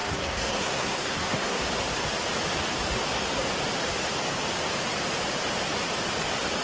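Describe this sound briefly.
Steady rushing of water from a forest stream or waterfall, an even hiss that holds throughout. A few low bumps come through.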